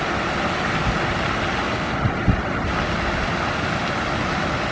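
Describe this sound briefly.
Wind buffeting the microphone outdoors.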